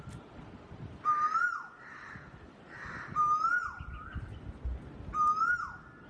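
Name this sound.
bird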